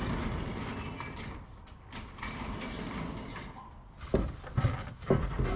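A steady noisy rumble, then several sharp knocks about four to five and a half seconds in, as heavy green pipes stacked on a trailer are shifted by a gloved hand.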